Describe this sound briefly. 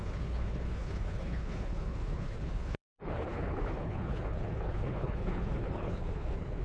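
Hyundai-engined bus driving, heard from inside the passenger cabin: a steady drone of engine and road noise.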